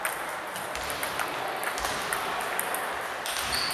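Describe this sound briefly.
Table tennis ball clicking off bats and table in a rally, with more ball knocks from nearby tables echoing around the hall.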